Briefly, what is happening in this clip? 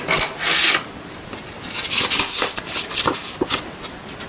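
Light handling sounds on a wooden desk.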